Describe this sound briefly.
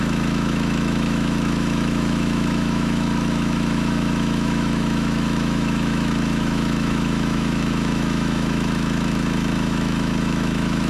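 Firman WH3200iE inverter generator running on propane.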